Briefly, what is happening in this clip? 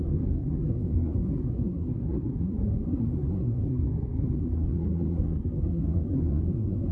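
Steady cabin noise of a Boeing 737-700 in flight, heard from a window seat over the wing. Its CFM56 engines and the airflow make a constant, even low drone, with a faint steady hum above it.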